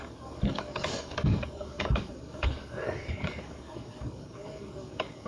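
Irregular clicks and soft thumps of objects being handled and knocked, about a dozen over a few seconds.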